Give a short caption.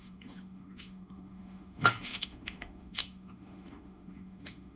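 Close-up chewing and small mouth clicks as a person eats.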